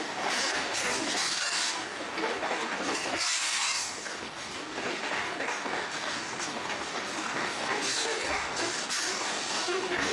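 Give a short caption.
Covered hopper cars of a Vermont Rail System freight train rolling past close by, their wheels clacking over the rail joints.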